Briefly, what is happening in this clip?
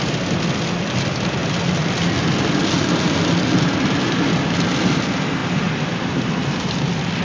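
Steady noise inside a moving car's cabin: a low engine and road hum, with tyres on a rain-soaked road and rain on the car. A few faint clicks.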